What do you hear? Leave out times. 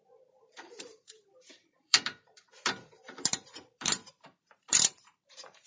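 Irregular sharp metallic clicks and clinks of a hex bit and ratchet working on brake-caliper guide-pin bolts as they are run in and tightened. The clicks come in scattered clusters with short quiet gaps between them.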